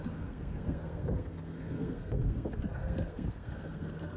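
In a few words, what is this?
boat engine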